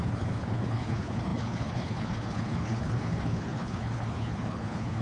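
Steady low outdoor rumble with no thunder clap or loud event, and a few faint, short high chirps.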